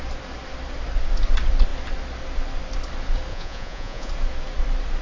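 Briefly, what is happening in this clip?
Scattered clicks of a computer mouse, some in quick pairs, over a steady low hum.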